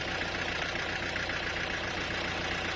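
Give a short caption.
Band sawmill's engine running steadily at idle while the log is positioned, with no cut under way.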